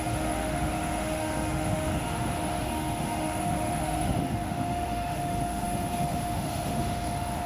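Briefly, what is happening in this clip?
Diesel engine of a Bomag BW 211D-40 padfoot (sheepsfoot) roller running steadily as it compacts loose laterite, a constant drone with a steady hum over it.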